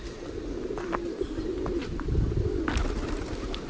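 Low, wavering bird calls that go on without a break, with a few faint clicks and a brief low rumble about two seconds in.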